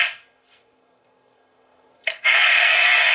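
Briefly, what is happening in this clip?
A vintage Sanyo AM CB walkie-talkie's speaker blaring a loud, harsh noise while the other unit transmits right beside it: the receiver is overloaded at such close range.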